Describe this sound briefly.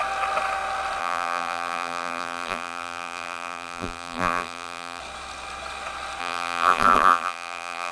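Underwater sound with a steady motor hum, as from a boat's engine heard through the water.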